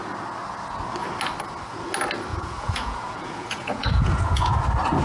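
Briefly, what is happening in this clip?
Light metallic clicks and scraping as a screwdriver and hands work a crankshaft bearing cap loose on an old cast-iron hit-and-miss engine, with a few sharp ticks spread through.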